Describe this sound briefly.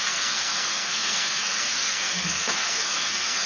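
Thin-sliced beef sizzling in beef tallow in a cast-iron sukiyaki pot: a steady loud hiss.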